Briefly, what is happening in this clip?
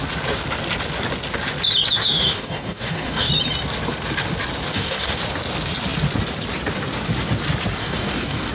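Small wild birds chirping in short high phrases.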